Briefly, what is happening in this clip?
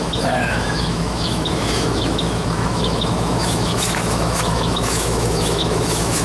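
Pasture ambience.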